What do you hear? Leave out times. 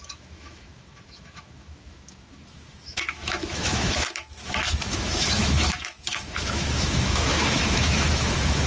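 Screwdriver tightening the screw that holds a round carbide cutter on a steel bar clamped in a vise.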